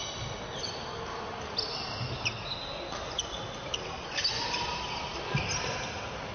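Badminton rally: several sharp cracks of rackets striking the shuttlecock, amid frequent short high-pitched squeaks of court shoes on the wooden floor.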